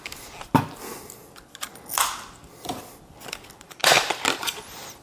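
Handling noises from an LED tube light as someone tries to pull a fitted part off it by hand: a few scattered sharp plastic clicks and light scrapes, with a louder rustling scrape about four seconds in.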